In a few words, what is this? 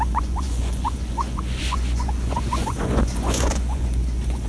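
guinea pig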